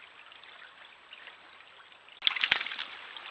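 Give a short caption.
A small stream trickling and gurgling steadily over stones.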